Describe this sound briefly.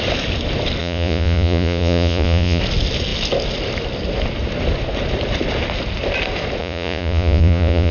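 Mountain bike riding over a muddy, rutted forest trail, picked up by a helmet camera: a steady low rumble of tyres and wind on the microphone, with scattered knocks and rattles from bumps.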